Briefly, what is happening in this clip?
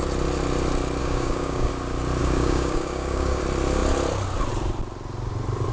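Motorcycle engine running steadily while riding on a rough gravel road.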